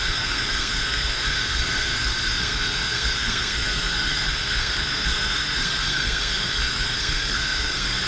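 Steady, even hiss with a faint low rumble underneath and no distinct events: background room noise.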